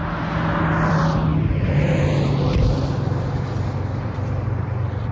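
Steady low engine drone, with a vehicle swelling and fading past about a second in and a single sharp knock just before the middle.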